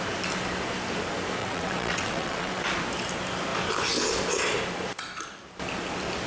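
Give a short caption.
Close-up eating sounds: wet, squishy chewing of a mouthful of lomi noodles, with light clicks of a fork and spoon against a glass dish, over a steady low hum.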